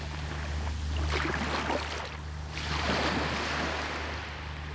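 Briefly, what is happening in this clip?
Small waves breaking and washing up a sandy beach.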